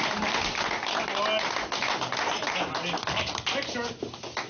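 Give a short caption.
A room of men clapping, with overlapping shouts and voices.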